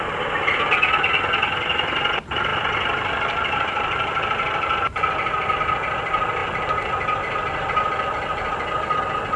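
OO gauge model train running along the layout: a steady whine over a hiss of running noise and light clatter. The sound dips out briefly twice.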